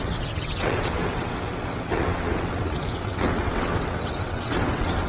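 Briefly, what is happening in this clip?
A steady rushing hiss.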